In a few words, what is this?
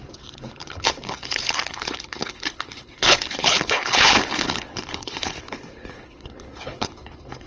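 card pack wrapper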